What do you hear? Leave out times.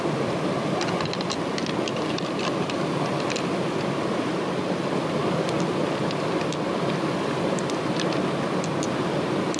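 Steady rush of fast-flowing stream water.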